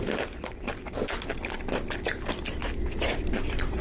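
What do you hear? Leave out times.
Close-miked eating: crisp crunching bites and chewing of fried food, many sharp crackles in quick succession, with wet sounds of fingers mixing panta bhaat, rice soaked in water. A faint steady hum runs underneath.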